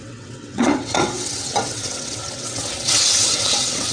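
A clay lid knocks twice, about a second in, as it comes off an earthenware handi. Then the tomato masala inside sizzles as a spoon stirs it, with a short hissing rush about three seconds in.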